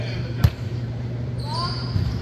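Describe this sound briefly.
Indoor volleyball being played: several sharp slaps of hands on the ball and other impacts echoing in a gym.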